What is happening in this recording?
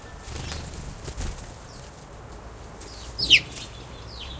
Wing flaps flying many bird feeder sparrows blue jays NOTL 181224
Winter birds at bird feeder, flying eating, calls, wide stereo spaced EM172s. Niagara-on-the-Lake.
wing, flying